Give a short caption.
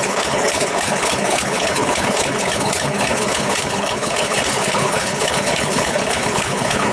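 Small two-foot-gauge industrial locomotive's engine running.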